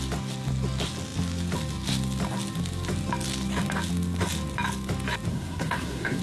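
Cooked rice and jjajang noodles sizzling in a frying pan as a wooden spatula stirs and scrapes them, with a run of sharp clicks of the spatula on the pan in the second half, the loudest about five seconds in.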